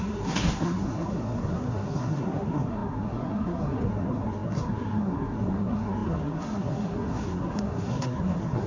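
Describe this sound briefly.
The inside of a standing electric passenger train: a steady hum from its onboard equipment with a constant tone.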